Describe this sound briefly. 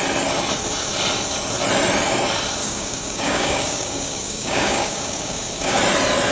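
Gas brazing torch flame hissing steadily against a copper pipe joint during silver brazing.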